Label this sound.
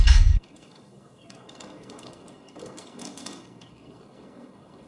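lawn tractor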